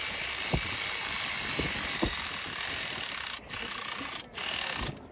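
Steady loud hissing noise that starts abruptly and cuts out briefly a few times near the end.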